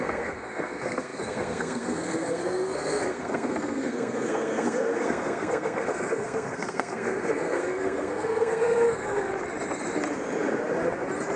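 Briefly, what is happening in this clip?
Go-kart running flat out round a tight track, its pitch climbing as it accelerates and dropping as it slows for the corners, over and over, with other karts running nearby.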